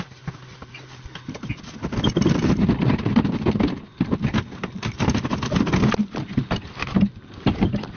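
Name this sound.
boiler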